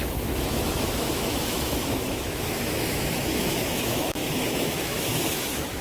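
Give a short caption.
Sea waves surging and breaking against a concrete breakwater, a steady wash of surf that swells and eases, with wind buffeting the microphone.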